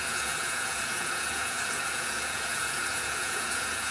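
Tap water running steadily into a bathroom sink.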